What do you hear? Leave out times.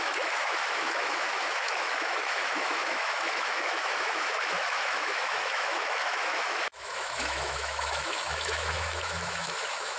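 Shallow rocky river running steadily over stones.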